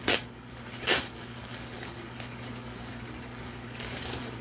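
Clear plastic bag crinkling as it is handled and opened, with two louder rustles about a quarter second and a second in, over a steady low hum.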